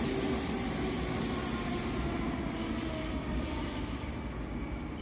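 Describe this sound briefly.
Metro train passing and running away round a curve.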